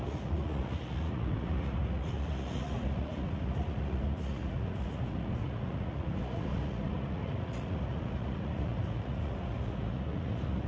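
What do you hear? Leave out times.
Steady rumble of an MTR M-Train electric multiple unit running, heard from inside the carriage.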